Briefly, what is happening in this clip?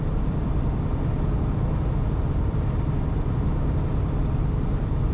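Steady low drone of a semi-truck's engine and tyres at highway speed, heard inside the cab.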